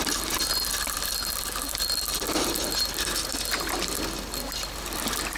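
Spinning reel being cranked to wind in a bottom fishing line, with many small clicks and ticks, over gentle water sounds at the water's edge. Crickets chirp faintly in the background.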